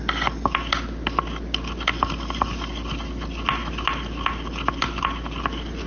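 A wooden chopstick stirring flour and water in a plastic ice cube tray, making irregular light clicks and scrapes against the plastic. A short voice sound that falls in pitch comes just after the start.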